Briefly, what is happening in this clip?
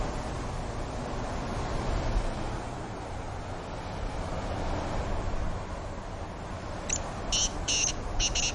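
Strong storm wind, a steady loud rushing roar that swells and eases.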